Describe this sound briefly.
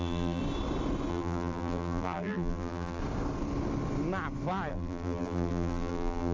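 Yamaha motorcycle at steady highway speed: heavy wind rush over the helmet-camera microphone, with the engine holding one steady note and a few brief whooshes.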